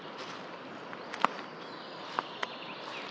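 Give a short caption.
Woodland ambience: a steady hiss of background noise with faint, scattered high bird chirps. Three sharp clicks or snaps stand out.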